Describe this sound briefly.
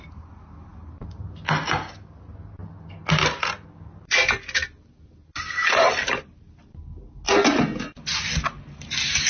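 Kitchen preparation sounds: a series of short clatters and scrapes of bowls and utensils.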